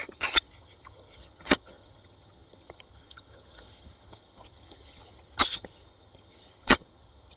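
Loud, short slurps of a person sucking cooked snails out of their shells by mouth. There are five: two in quick succession at the start, one about one and a half seconds in, and two more near the end.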